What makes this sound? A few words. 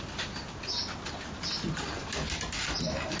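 dog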